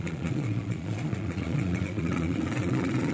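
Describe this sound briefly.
1991 Kawasaki GTO 125's two-stroke engine under way on a ride. Its pitch climbs again and again as it accelerates through the gears and falls back at each shift.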